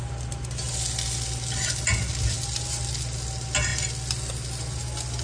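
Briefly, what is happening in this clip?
A spatula scraping and tapping in a nonstick frying pan while eggs and bacon sizzle, over a steady low hum.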